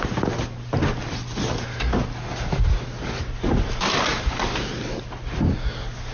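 Throw pillows being grabbed and tossed off a bed one after another: a string of soft thuds at uneven spacing, roughly one a second, with fabric rustling between them. The loudest moment is a rustling swish about three and a half seconds in.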